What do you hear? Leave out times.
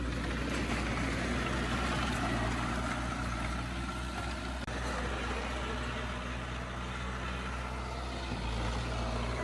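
Heavy diesel engine of earthmoving machinery running continuously.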